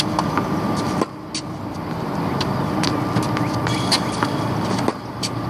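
Two sharp pops of a tennis ball struck or bouncing on a hard court, about four seconds apart, the second from the near player's racket. Under them runs a steady hum of road traffic.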